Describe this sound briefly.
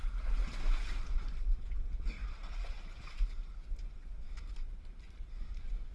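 Muddy water splashing and sloshing in repeated surges as people wade through it, over a low rumble on the microphone.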